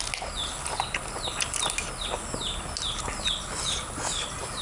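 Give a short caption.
Close-up eating sounds: chewing and biting on boiled spotted babylon sea snails.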